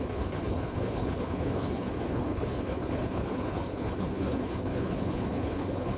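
Steady low rumble of a parked car's idling engine, heard from inside the cabin, with a few faint small clicks from chewing and handling food.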